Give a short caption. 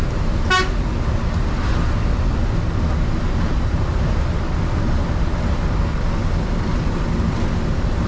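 Steady low drone of a Volvo B8R bus's rear-mounted six-cylinder diesel engine and road noise at cruising speed, heard from inside the cabin.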